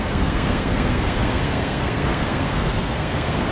On the coast, hiding in the Rocks, Sound of the waves
Zoom H2n MS +XY